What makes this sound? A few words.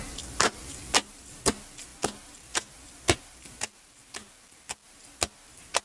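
ticking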